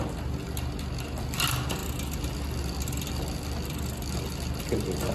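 Road bike drivetrain and rear wheel spinning in a work stand, making a fast, steady ratchet-like ticking. A sharper click comes about one and a half seconds in.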